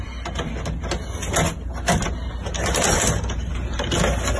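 A few scattered light clicks and knocks, handling noise from hands and the phone moving about the wires and metal of an open breaker panel.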